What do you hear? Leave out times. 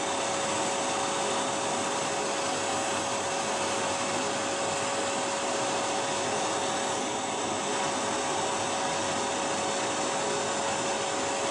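Vacuum cleaner running steadily, its motor giving a constant even whine over a rushing airflow noise.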